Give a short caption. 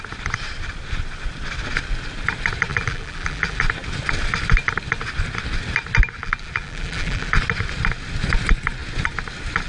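Giant mountain bike rolling along a wooden plank boardwalk: a rapid, uneven clatter of the tyres and bike rattling over the plank joints, over a low rolling rumble.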